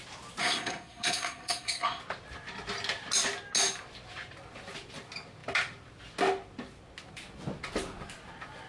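Irregular light knocks, clicks and clatter, about a dozen over several seconds, as of small hard objects being handled and tapped.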